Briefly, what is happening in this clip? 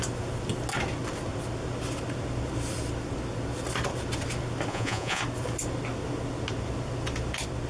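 Paper rustling and handling, with scattered light clicks and taps as a paper strip and a card tag are moved and pressed together, over a steady low hum.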